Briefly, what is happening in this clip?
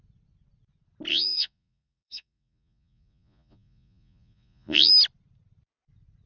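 Slaty-breasted rail's lure call.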